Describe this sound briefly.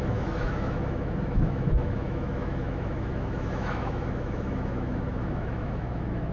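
Car cabin noise while driving: a steady low engine and road rumble with a faint steady hum.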